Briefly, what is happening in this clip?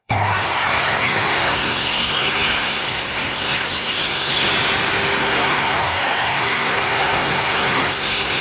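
Table saw ripping thin strips of wood, the blade cutting steadily under load.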